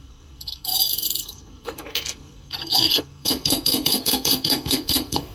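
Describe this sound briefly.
Steel washers, bolts and small ball bearings clinking and rattling against steel square tubing while a bearing carriage is assembled by hand. Bright metallic clinks and short jangles come in bursts, with brief quiet pauses between them.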